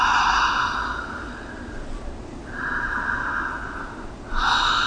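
A woman breathing deeply and audibly through her open mouth as a deliberate breathwork exercise: three long, airy breaths, each about a second, with short pauses between.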